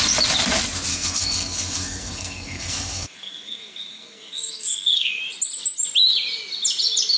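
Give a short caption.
Eggplant slices sizzling in a nonstick frying pan as a wooden spatula stirs and tosses them in seasoning sauce, with quick scraping clicks of the spatula against the pan.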